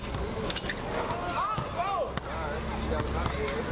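Sharp knocks of a basketball on an outdoor asphalt court, with people calling out in drawn-out exclamations from about one and a half seconds in.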